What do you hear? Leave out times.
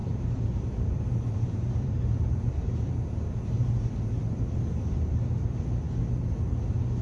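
A cargo ship underway at sea: a steady low drone from the ship's machinery under an even rushing of wind and water along the hull.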